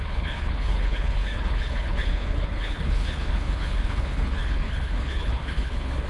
LiaoNing Park, Taipei City - in the Park
in the Park, Cloudy day, Clammy, Distant construction noise, Traffic Sound, Motorcycle Sound, Birds singing, Binaural recordings, Zoom H4n+ Soundman OKM II